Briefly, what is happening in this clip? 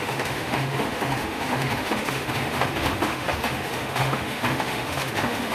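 Cooking oil sizzling and crackling steadily as turon (banana spring rolls) fry in a pan, over a steady low hum.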